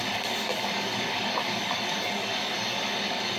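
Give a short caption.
Spaghetti server clicking against a bowl and pot while lifting cooked instant ramen noodles: a few light ticks.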